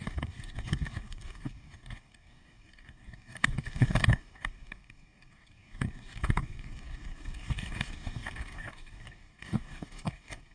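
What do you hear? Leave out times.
Downhill mountain bike rattling and knocking as it rides fast over a rough dirt trail, with wind buffeting the microphone. There are heavy jolts from bumps and landings.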